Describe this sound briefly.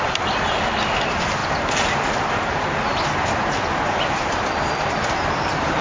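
Small songbirds giving short, high chirps and call notes, scattered irregularly over a steady background hiss.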